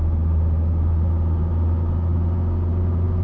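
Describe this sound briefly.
Car interior noise while driving: a steady low engine and road drone heard from inside the cabin.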